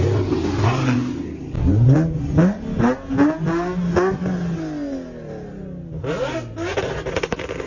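Car engine revved in a quick series of blips about one and a half seconds in, pitch climbing with each, then dropping back. A second short burst of revs comes later.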